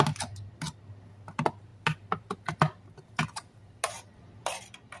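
A small metal spoon clicking and tapping against a plastic tub and a stainless steel saucepan as cooked corn kernels are scraped out and stirred into milk: a run of irregular sharp taps, a few each second.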